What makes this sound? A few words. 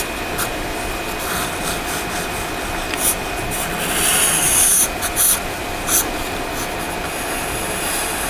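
charcoal drawing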